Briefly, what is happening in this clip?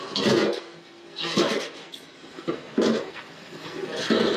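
A steel beer keg being lowered step by step down a metal diamond-plate staircase.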